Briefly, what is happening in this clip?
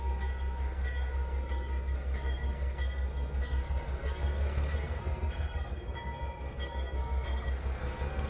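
ALCO S6 switcher's 900-horsepower turbocharged six-cylinder diesel working hard under heavy load, chugging steadily as it lugs a roughly 1,400-ton freight train up a grade at walking speed.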